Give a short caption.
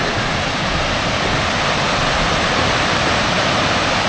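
Steady rush of fast-flowing water in a mountain stream, with wind buffeting the microphone.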